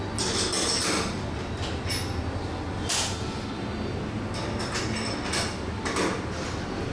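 Scattered light metal clicks and taps as a round-knob lockset's steel mounting plate and lock body are handled and seated against a door, with the loudest click near the end.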